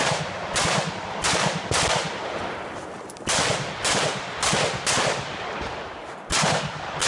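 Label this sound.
rifle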